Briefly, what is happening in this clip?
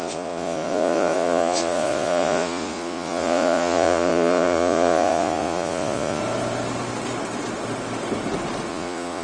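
Toyota AE86's 4A-G twin-cam four-cylinder engine, heard from inside the cabin.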